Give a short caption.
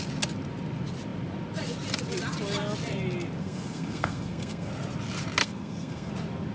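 Steady low hum of a supermarket refrigerated display case, with a handful of sharp clicks and taps from egg cartons being picked up and handled.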